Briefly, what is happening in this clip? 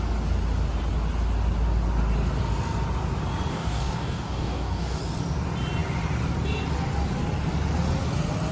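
Diesel engines of a convoy of Preet combine harvesters running past close by, mixed with road traffic.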